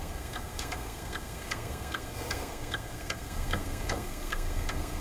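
A mechanical clock ticking steadily and faintly, about two to three ticks a second, over a low room hum.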